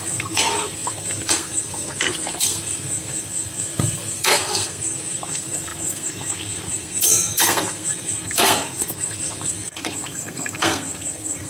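Kachoris deep-frying in hot oil in a kadhai over a slow-to-medium flame: a low sizzle broken by sharp clicks and pops every second or so, from spattering oil and a slotted spoon knocking against the pan, the loudest about seven and eight seconds in.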